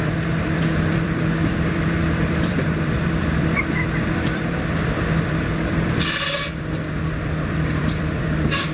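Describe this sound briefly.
Shingle mill's circular saw running with a steady hum and slicing shingles from a block.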